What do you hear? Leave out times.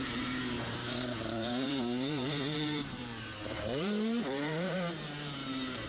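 KTM SX 125 two-stroke single-cylinder motocross engine under hard riding. The revs climb and fall back over and over as the bike is ridden through the gears.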